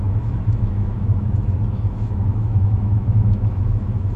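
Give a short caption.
Car engine and tyre noise heard from inside the cabin while driving slowly: a steady low drone.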